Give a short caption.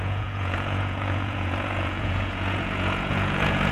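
Three-cylinder diesel engine of an Ursus C-360 3P tractor running steadily under load while it pulls a harrow over dry ploughed ground.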